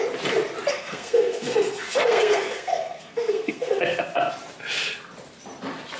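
Laughter in short, high-pitched bursts, about two a second, with a few sharp taps about three and a half seconds in.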